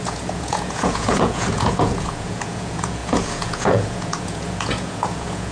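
Soft, scattered clicks and taps of set wax melt snap bars being pushed and popped out of a flexible silicone mold, with a few louder snaps about one and a half and three and a half seconds in.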